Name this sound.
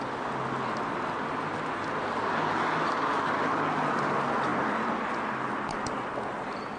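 crowd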